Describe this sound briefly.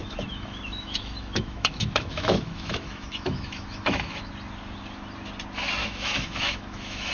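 Timber column formwork being handled and worked into place: irregular wooden knocks, with scraping and rubbing of boards and a few short squeaks. A steady low hum runs underneath.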